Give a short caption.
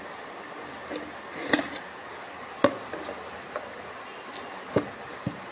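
Kitchen utensils and cookware being handled: irregular clinks, knocks and short scrapes.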